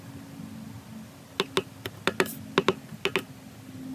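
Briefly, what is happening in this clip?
Buttons on a Husqvarna Automower 315 robotic mower's keypad being pressed, giving short sharp clicks, often several in quick succession, with pauses between runs.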